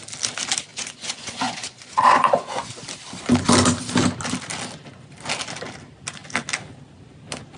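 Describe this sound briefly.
Felt-tip marker scratching across paper in quick hatching strokes, coming in irregular bursts with short pauses between them.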